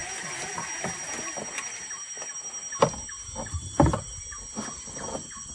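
A few scattered knocks and taps from handling fishing gear in a small boat, the loudest about two and a half and three and a half seconds in, over a faint steady background.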